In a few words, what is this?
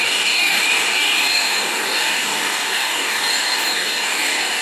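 vacuum cleaner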